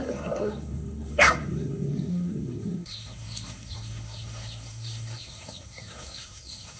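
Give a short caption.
An animal whining and yelping.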